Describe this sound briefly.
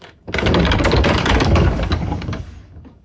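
A few light clicks.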